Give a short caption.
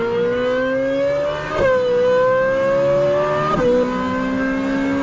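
Ferrari 458's flat-plane V8 through a Brilliant aftermarket exhaust, accelerating at full throttle.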